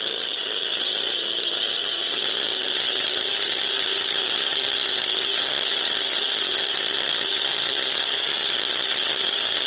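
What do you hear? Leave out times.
O.S. 50 Hyper two-stroke glow engine of a Hirobo SDX 50 nitro RC helicopter running steadily on the ground with the rotor turning, with a high whine over the engine note.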